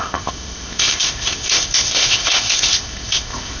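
Paintbrush tapping and scraping against the rim and sides of a small pot of PVA glue as it is loaded: an irregular run of light clicks starting about a second in.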